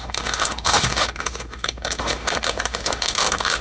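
Plastic soft-plastic bait bag crinkling as it is handled and opened, in irregular clusters of crackles that grow busier near the end.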